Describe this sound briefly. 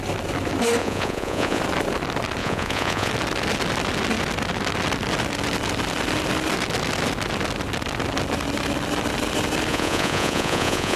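Ford Mustang race car's engine heard from inside the cabin at speed: its pitch climbs steadily through each gear and falls back at each upshift, several times over, under a constant rush of wind and road noise.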